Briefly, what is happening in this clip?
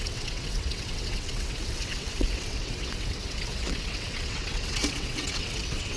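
Water poured from a canvas bag into a millbank bag filter and trickling through the cloth.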